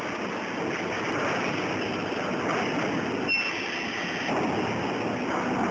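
Bitumen-membrane roll palletizing line running, its conveyor carrying a stacked layer of rolls: a steady mechanical running noise, with a single sharp click about three and a half seconds in.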